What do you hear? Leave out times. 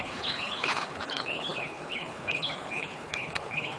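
Songbirds chirping: a steady run of short chirps, each sliding down in pitch, over faint outdoor background noise, with a few faint ticks.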